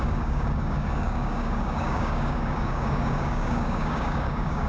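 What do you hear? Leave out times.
Ford Triton 6.8-litre V10 in a 1970 Ford F100, breathing through a 2.5-inch X-pipe exhaust, pulling through the gears of its five-speed manual.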